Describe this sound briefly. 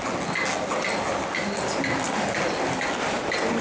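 Ridden horse moving over arena footing.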